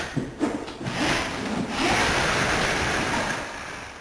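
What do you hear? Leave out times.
FinishPro automatic drywall taper in use: drawn-out scraping and rustling of tape and mud, broken by frequent sharp clicks and knocks from the tool.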